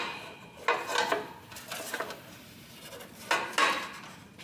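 Screwdriver clinking and scraping against metal as it pries at a tight rubber spark plug boot on a twin-cylinder Kawasaki mower engine: about half a dozen short, sharp metallic clicks, spaced unevenly.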